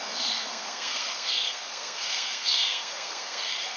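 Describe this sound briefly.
Woodland ambience: small birds chirping in short, irregular calls over a faint steady insect trill.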